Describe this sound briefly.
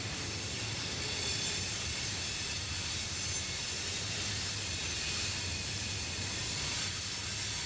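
Freight train cars rolling steadily past on the rails, a continuous low rumble of wheels and trucks with a thin high wheel squeal over it from the curve.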